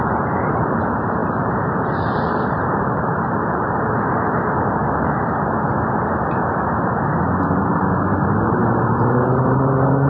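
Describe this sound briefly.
Steady low outdoor rumble of jet engines and street traffic.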